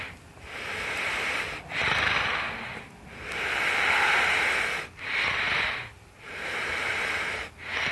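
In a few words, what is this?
breathing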